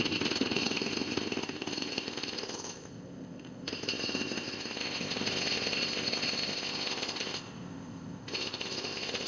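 A jackhammer-type breaker hammering rapidly and steadily in three long bursts, stopping briefly twice: about three seconds in and again about seven and a half seconds in.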